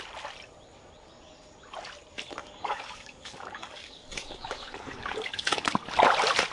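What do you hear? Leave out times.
Rain boots wading through a shallow, rocky stream: irregular splashes and sloshing water over the stream's steady trickle.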